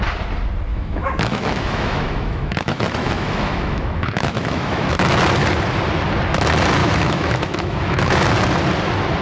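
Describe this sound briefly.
Daytime aerial fireworks shells bursting in a dense, loud barrage of overlapping bangs.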